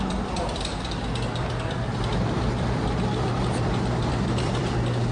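Steady background noise of a large hall, with a low hum that sets in about a second in and cuts off abruptly near the end.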